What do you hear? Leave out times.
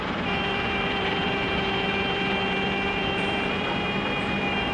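SNCB double-deck electric train rolling slowly along the platform with a low wavering drone from its running gear and drive.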